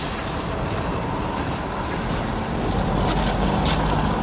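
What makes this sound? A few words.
tram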